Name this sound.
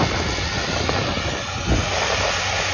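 tractor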